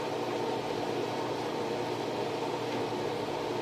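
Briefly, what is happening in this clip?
A steady mechanical hum with several droning tones, unchanging throughout.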